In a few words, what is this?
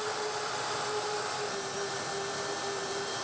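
jet engine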